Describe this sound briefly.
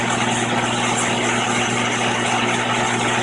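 Vintage eight-tube Scout 20 linear amplifier running powered up, its tubes lit: a steady low mains hum with an even rushing noise over it.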